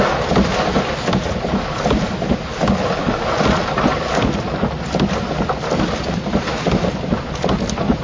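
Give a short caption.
Heavy rain and gusty wind in a storm: a steady rushing noise, with the wind buffeting the microphone.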